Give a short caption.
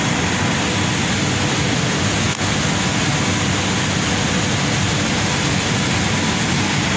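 Steady, loud background din of a large indoor mall play area: an even rushing noise with a faint steady hum in it.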